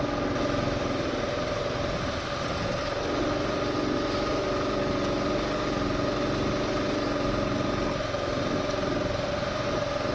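Adventure motorcycle engine running steadily under way on a rough dirt track.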